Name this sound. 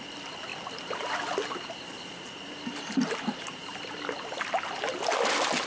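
fish splash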